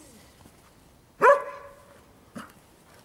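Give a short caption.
Young Belgian Malinois on a leash barking at a rag being teased in front of it in bite-work training.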